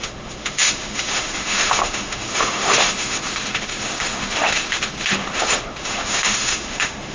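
Someone handling kitchen items and ingredients: irregular sharp clicks and knocks with brief rustling, scattered throughout.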